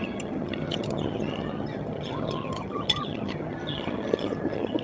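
Small birds giving short, scattered chirps over steady outdoor background noise, with a sharp knock about five seconds in.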